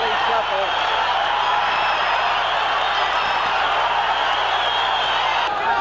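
Arena crowd noise: a steady din of many voices cheering and shouting.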